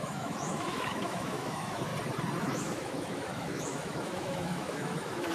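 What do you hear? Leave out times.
Steady low rumble of distant road traffic, with five short, high chirps, each rising in pitch, spread through it.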